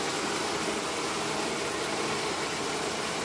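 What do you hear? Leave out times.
Small electric rice milling machine running with a steady, dense mechanical noise as paddy is milled.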